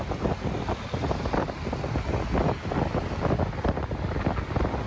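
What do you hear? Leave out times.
Loud wind buffeting on the microphone of a moving motorcycle: a continuous rushing noise, heaviest in the low end, gusting unevenly throughout, with the motorcycle and surrounding traffic buried beneath it.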